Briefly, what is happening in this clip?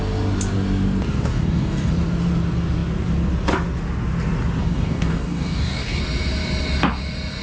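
Steady low workshop rumble with scattered sharp clicks as rubber inner tube is handled and cut.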